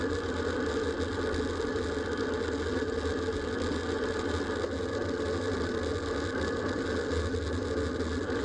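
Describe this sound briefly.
Steady, loud rush of wind on the microphone of a camera riding along on a racing bicycle, with road and tyre noise underneath.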